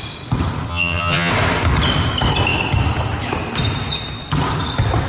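A volleyball is struck again and again in a passing-and-setting drill, about every half second to second, with sharp slaps that echo around a large sports hall. Short high squeaks from players' shoes on the hardwood floor come between the hits.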